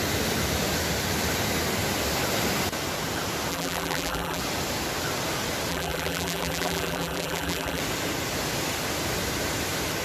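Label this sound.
noise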